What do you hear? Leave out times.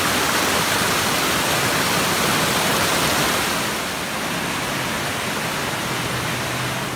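Rushing floodwater in a river running bank to bank.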